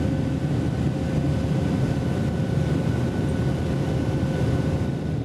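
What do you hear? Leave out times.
Steady roar of a jet airliner's engines heard inside the passenger cabin in flight: a deep rumble with a faint, even whine on top.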